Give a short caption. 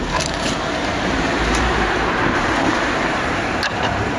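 c.1943 National DSSH vintage diesel stationary engine running steadily.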